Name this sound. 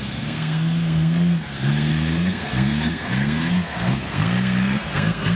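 car engine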